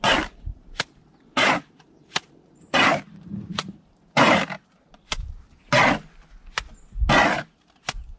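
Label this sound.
trowel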